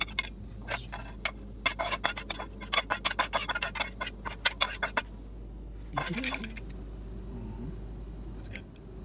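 Metal spatula scraping and clicking against a stainless-steel frying pan as fried vegetables are pushed out onto a plate: a quick run of clicks for about five seconds, then one longer scrape. A steady low hum lies underneath.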